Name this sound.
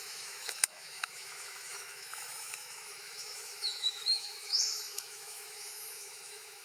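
bird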